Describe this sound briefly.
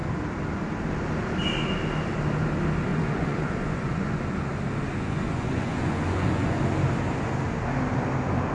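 Road traffic passing beneath a concrete flyover: a steady mix of engine and tyre noise from motorcycles and rickshaws, swelling and easing as vehicles go by.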